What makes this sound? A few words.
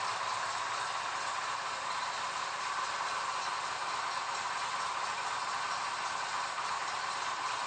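motorcycle engine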